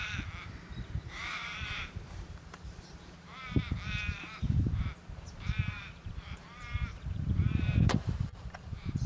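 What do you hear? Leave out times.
Repeated animal calls: short, wavering, drawn-out cries over and over.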